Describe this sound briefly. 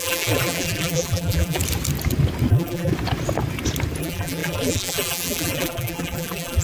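A wire-mesh fish trap is lifted out of shallow water and handled among dry reeds.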